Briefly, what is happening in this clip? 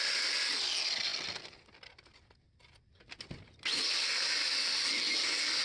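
Angle grinder with a thin metal cut-off disc cutting through the thick plastic ear cup of an SPH-4 helmet shell.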